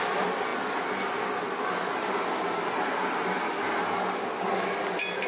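Steady mechanical hum and noise at a street-food stall, with a couple of short clicks about five seconds in.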